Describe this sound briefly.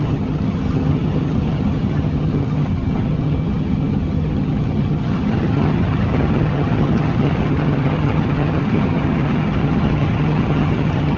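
Interior running noise of an N700A-standard N700 series Shinkansen at speed: a steady rumble with a low hum.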